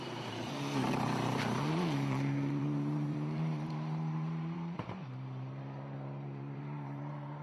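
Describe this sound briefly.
Rally cars at speed on gravel forest stages, engines revving hard and changing gear as they pass, in several short clips that cut abruptly.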